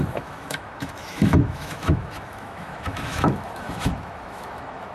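Wooden board-and-batten siding board knocking against the wall and door frame as it is set into place, about six short knocks in the first four seconds.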